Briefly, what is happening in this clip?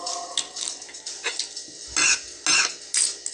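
Metal fork and spoon clinking and scraping against a plate.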